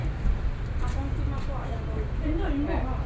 Zhongshan District, Taipei City - Chat between elderly
Chat between elderly, Traffic Sound, Motorcycle sound, Binaural recordings, Zoom H4n + Soundman OKM II
Taipei City, Taiwan, 6 February 2014